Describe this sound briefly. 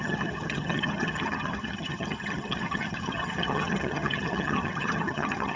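Scuba diver breathing through a regulator underwater.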